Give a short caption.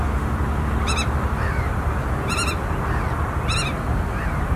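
Black-tailed godwit calling.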